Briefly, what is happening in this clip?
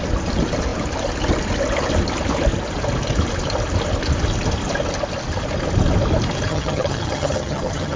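Water trickling and splashing steadily from a pump-fed waterfall and shallow stream in a large indoor vivarium.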